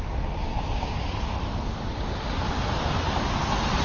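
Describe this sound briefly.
Wind buffeting a car-roof-mounted camera's microphone over a steady hiss of tyres rolling through water on wet pavement. The noise grows gradually louder.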